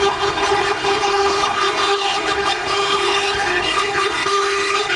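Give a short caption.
Many vehicle horns from a slow convoy of trucks, buses and cars, held on together as a continuous chorus of steady horn notes.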